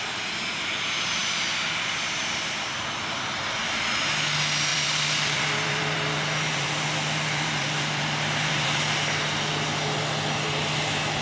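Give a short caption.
Boeing 737 airliner's twin turbofan jet engines running at taxi power as it taxis in close by: a loud, steady rush with a faint high whine.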